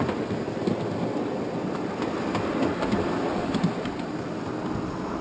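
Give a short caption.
Ride-on miniature tram running along small-gauge track.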